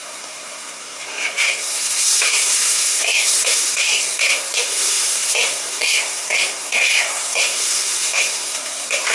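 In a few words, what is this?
frying pan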